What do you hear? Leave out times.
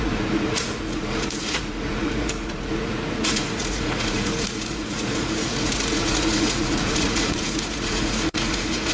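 MIG welder arc welding steel harvester-bar sections together.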